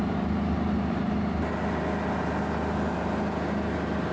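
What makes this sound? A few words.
diesel locomotive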